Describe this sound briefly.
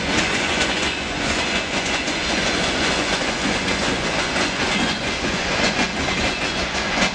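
Freight train of tank cars and boxcars rolling past, its wheels clacking over the rail joints.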